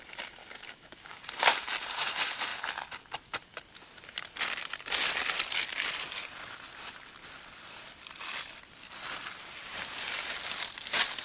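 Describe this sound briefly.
Plastic wrapping being handled, crinkling and rustling.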